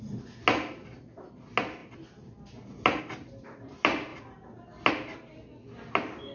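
A chef's knife slicing a peeled cucumber into rounds, the blade knocking on the cutting board at each cut: seven even knocks, about one a second.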